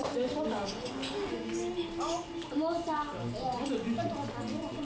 Chartres, France - Chartres station
Chartres station - Several trains make their take in and off on the adjacent platforms 2B and 6 (do not try to understand). I recorded 3 trains. First, a train incoming Chartres station, terminus. After, it's a diesel engine connecting Brou and Courtalain villages. The locomotive makes a terrible noise. Then a conventional TER train ensures the connection between Chartres and Paris-Montparnasse stations. Along the platform, lively conversations take place.
0:00 - 3:00 - The quiet waiting room of the station.
3:00 - 4:10 - The main hall of the station.
4:10 - 5:30 - Incoming train from Le Mans city.
5:28 - PAPA !!!!!
7:30 - 10:45 - Outgoing train to Courtalain village.
10:45 to the end - Outgoing train to Paris.
16:38 - AYOU !
31 December 2018